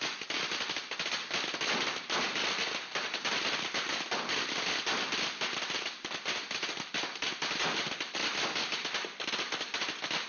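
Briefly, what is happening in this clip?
A long string of firecrackers going off in a continuous rapid crackle of bangs and pops.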